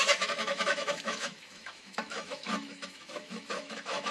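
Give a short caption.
A flat metal scraper scraping the crusted outside of an old metal pot, in runs of quick scraping strokes with short pauses.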